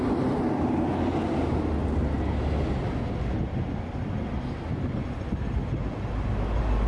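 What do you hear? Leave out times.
Busy city street traffic: engines running and vehicles passing.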